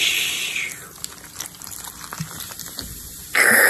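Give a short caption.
Cola being poured into a cup of ice.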